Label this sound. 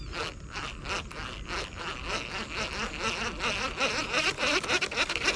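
fishing reel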